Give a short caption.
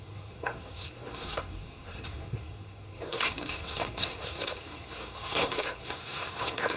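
Card-stock ink swatch cards on a binder ring being flipped and handled.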